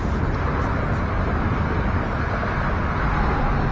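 Steady rumble of nearby road traffic, with a few faint clicks in the first second.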